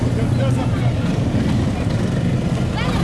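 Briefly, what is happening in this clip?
Small vehicle engines running close by.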